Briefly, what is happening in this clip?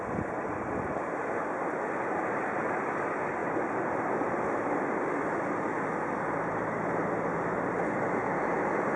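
Steady hiss of road traffic.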